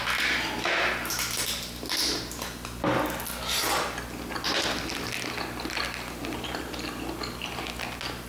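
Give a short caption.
Boiled crawfish shells cracking and snapping as they are broken apart by hand, with close-up chewing and mouth sounds.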